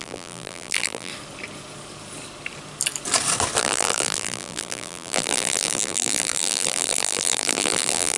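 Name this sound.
chip bag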